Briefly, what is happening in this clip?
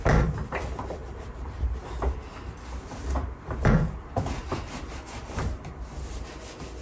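Several sharp knocks and clatters.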